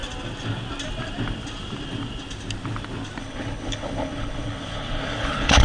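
Ride noise from a slow open vehicle on a street: a steady low rumble with scattered faint ticks and rattles, and a sudden loud burst of noise at the very end.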